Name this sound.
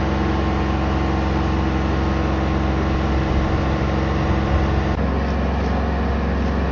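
boom lift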